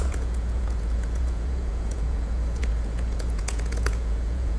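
Computer keyboard keystrokes: a few scattered, unhurried clicks over a steady low background hum.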